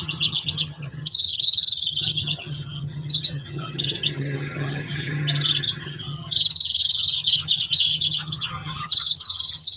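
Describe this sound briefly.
A hand-held brown eagle calling in bouts of high, rapid chattering, several bouts in a row with short pauses between them.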